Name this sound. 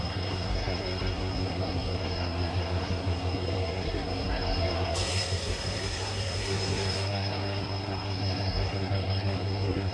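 diesel locomotive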